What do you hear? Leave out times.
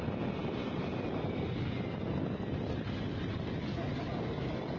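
Rushing wind buffeting the microphone of a phone held out on a selfie stick from a moving motor scooter, with the scooter's engine and road noise underneath. Steady and loud, swelling with a few stronger gusts.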